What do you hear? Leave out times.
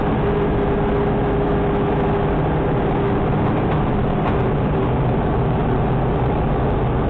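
Automated side-loader garbage truck's engine and body running and rattling as the truck drives, heard from inside the hopper.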